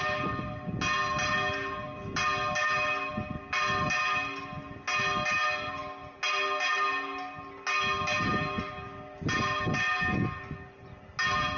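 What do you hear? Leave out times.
A single church bell rung in a repique.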